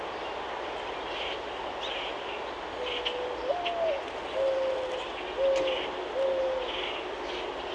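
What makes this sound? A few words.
dove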